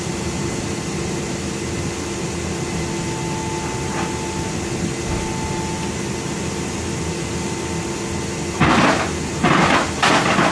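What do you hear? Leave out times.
C-17 Globemaster III's rear cargo ramp and door closing: a steady hum while it moves.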